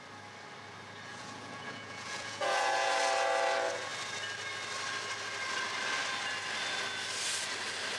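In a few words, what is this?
freight train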